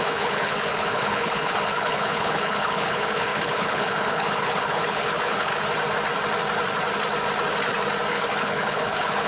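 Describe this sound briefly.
Tractor engine running at steady revs while powering a rear-mounted disc levee coater that packs mud along a paddy bank; an even, unchanging engine hum.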